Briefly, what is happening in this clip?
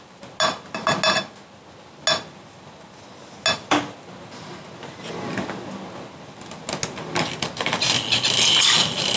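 Kitchen utensils clinking and knocking against a stainless-steel saucepan and a glass bowl while liquid is poured.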